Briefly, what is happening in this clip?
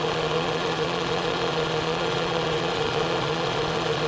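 Steady faint electrical hum of two unchanging tones, a low one and a stronger higher one, over light hiss: the only sound on a silent 8mm film transfer.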